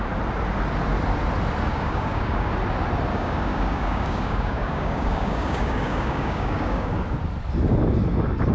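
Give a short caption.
City street traffic noise.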